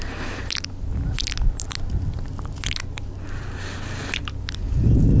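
Soft kissing sounds made right against a handheld Tascam recorder's microphone: about eight wet lip smacks and pops, with breathy hiss between some of them and a low rumble near the end.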